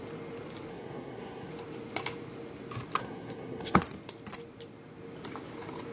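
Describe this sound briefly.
Plastic and paper food wrappers crinkling and rustling in short bursts as they are handled on a table.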